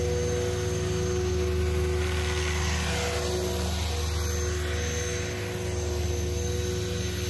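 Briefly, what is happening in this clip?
Align T-Rex 500 RC helicopter flying: a steady whine from its electric motor and drive over the hum of the rotor blades.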